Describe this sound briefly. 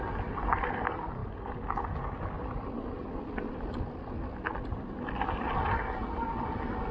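Riding noise from an e-mountain bike on a trail.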